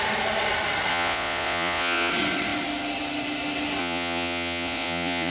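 Steady fan-like hiss of repair-shop background noise, with a faint steady hum coming in about one and a half seconds in and two brief knocks as the parts of an electric power-steering column are handled.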